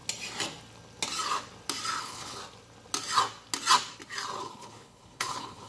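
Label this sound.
spatula stirring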